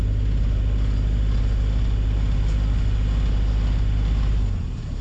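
A sailboat's auxiliary engine running steadily as the boat motors along, a loud low hum. It gets quieter and changes in tone near the end.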